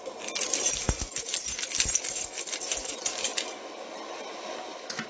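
Crinkly rustling with many sharp clicks for about three seconds, the sound of rummaging in a pocket, then a few light taps near the end.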